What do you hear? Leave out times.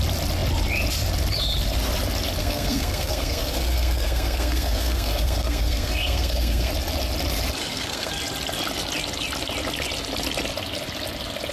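Thick dark sauce simmering and bubbling in a wok around a slab of fried pork belly.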